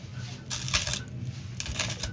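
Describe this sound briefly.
Steel tube coconut opener being pressed and twisted into the husk of a green tender coconut, giving a series of irregular crunching scrapes and clicks as it cuts a drinking hole.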